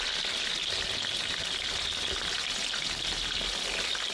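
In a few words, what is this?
frying fish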